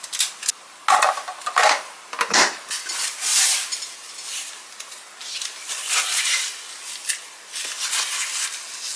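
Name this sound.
water tap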